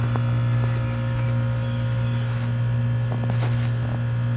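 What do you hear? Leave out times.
American Standard heat pump's compressor running with a steady low hum during a defrost cycle, with a broad rushing noise and occasional faint ticks over it.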